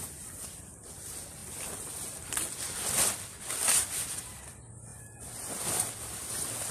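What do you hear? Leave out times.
Large banana and taro leaves rustling and crackling as they are handled and gathered by hand, in irregular bursts. A steady high-pitched hum runs underneath.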